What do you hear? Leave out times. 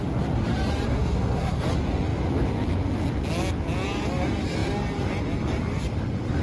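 Dozens of off-road dirt bikes launching from a mass race start and accelerating away, a dense wall of overlapping engine noise with many revs rising and falling as riders shift and open the throttle.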